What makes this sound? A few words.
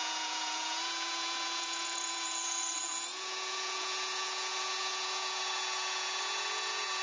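power tools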